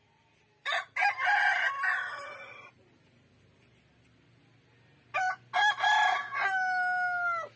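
A rooster crowing twice, about four seconds apart; each crow opens with a few short choppy notes and ends in a long held note that drops off at the end.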